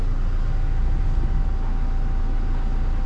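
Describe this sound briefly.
Steady low rumble of a car's engine idling.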